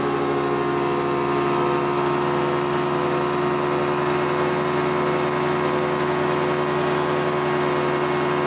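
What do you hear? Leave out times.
Light aircraft's engine and propeller running steadily in cruise flight, heard from inside the cockpit, with no change in pitch.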